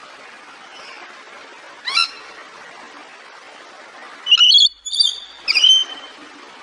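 Rainbow lorikeet calling: one short call about one and a half seconds in, then three louder calls close together a little past the middle, over a faint steady hiss.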